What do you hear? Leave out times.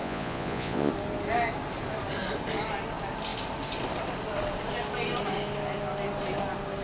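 Bus cabin noise while driving: a steady engine and road rumble with a humming drone.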